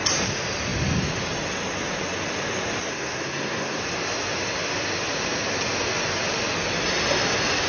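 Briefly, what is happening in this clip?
TIG welding arc on stainless-steel pipe: a steady hiss with a high-pitched buzz, its tone shifting abruptly a few times.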